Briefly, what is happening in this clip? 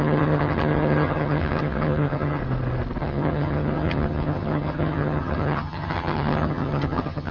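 A car engine running steadily under way.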